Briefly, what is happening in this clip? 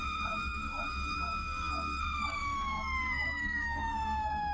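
Pierce fire truck's sirens on an emergency response.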